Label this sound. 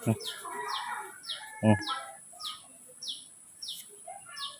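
bird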